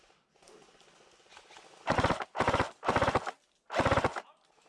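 Airsoft rifle firing four short full-auto bursts in quick succession, each a rapid rattle of shots lasting under half a second. The bursts start about one and a half seconds in and are over well before the end.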